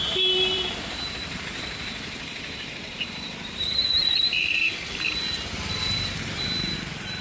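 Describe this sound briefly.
Road traffic on a flooded street: engines running in a steady low rumble, with short vehicle horn toots heard several times.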